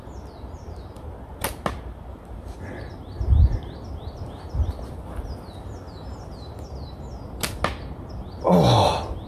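Slingshot firing darts: a sharp snap about one and a half seconds in and another about seven and a half seconds in, with a couple of dull thumps between them. Near the end comes a short exclamation that drops in pitch, the loudest sound here, while small birds sing throughout.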